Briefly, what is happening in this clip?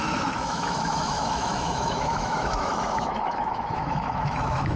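Scuba regulator breathing underwater.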